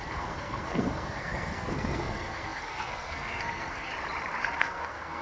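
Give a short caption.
Steady rumble and hiss of a camera travelling on a moving vehicle along a paved lane.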